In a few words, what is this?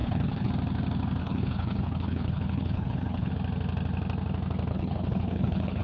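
motorcycle exhaust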